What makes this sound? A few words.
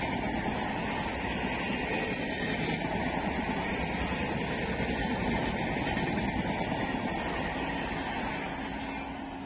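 train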